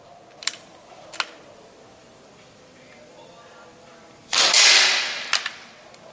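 A single shot from a BSA R10 Gold Star SE .177 pre-charged pneumatic air rifle, about two-thirds of the way in: a sharp crack whose sound trails away over about a second. A few light clicks come before and after it.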